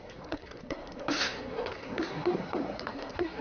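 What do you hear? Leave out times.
Metal camp cookware being handled: a metal mess tin, its lid and stove parts clinking and knocking against each other and the metal mesh table.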